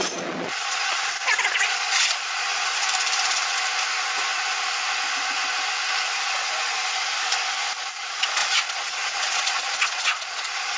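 Hand tools and bolt hardware clicking and clinking as a seat belt retractor is bolted down to sheet-metal floor, with scattered clicks over a steady hiss.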